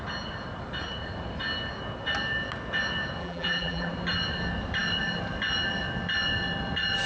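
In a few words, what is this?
train bell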